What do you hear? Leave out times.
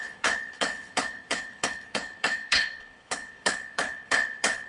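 Hand hammer striking a hot iron bar on an old Foster double-horn anvil.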